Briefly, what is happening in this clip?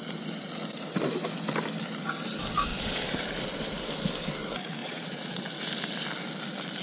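Food frying in a pan.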